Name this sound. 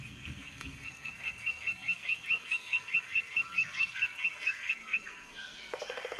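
woodpecker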